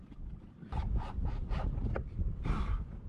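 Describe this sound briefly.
A stainless steel deck-mount tube being handled and worked loose on a teak boat deck: a run of short knocks and scrapes.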